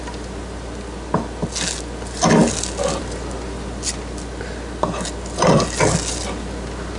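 Ground cooked beef and lentil mixture being scraped out of a wooden mortar into a bowl: a handful of soft scrapes and light knocks, scattered and uneven.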